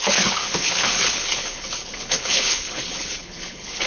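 Sun-dried garden soil pouring out of a black plastic grow bag into a plastic bucket: a steady rushing hiss for about three seconds that thins out near the end.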